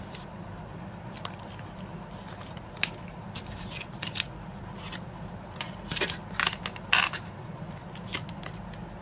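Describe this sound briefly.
Unboxing handling noise.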